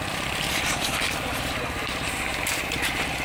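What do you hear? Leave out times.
Steady low outdoor rumble with a few faint knocks and scuffs.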